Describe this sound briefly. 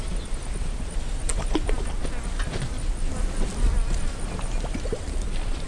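An elephant herd feeding at close range: scattered soft snaps and rustles of vegetation over a steady low rumble.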